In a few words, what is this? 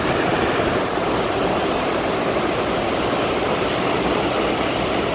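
rushing water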